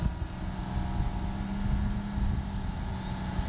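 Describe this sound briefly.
John Deere tractor engine running steadily while driving the hydraulics that raise a Dooley dump trailer's tipping body, with a steady whine over a low rumble. Several sharp knocks come through as the body rises.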